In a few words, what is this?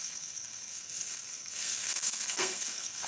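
wood chopping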